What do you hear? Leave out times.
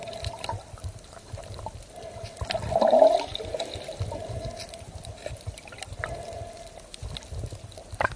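Muffled underwater sound through a camera held beneath the surface: faint water movement and bubbling with scattered small clicks.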